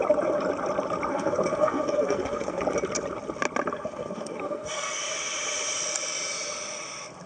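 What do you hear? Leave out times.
Scuba diver breathing through a regulator.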